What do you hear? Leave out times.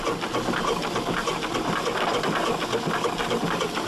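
1910 Davey Paxman agricultural steam traction engine running with a rapid, steady mechanical beat.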